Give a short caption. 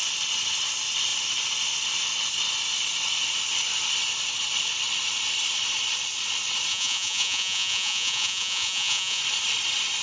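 Plasma cutter arc cutting through 12 mm steel plate: a loud, steady hiss that holds without a break.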